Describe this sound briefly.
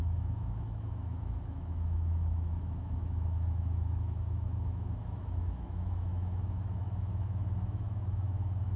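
Low diesel rumble of locomotive 408 and ABH railcar No. 204 pulling out of the station, swelling and easing as the train moves off.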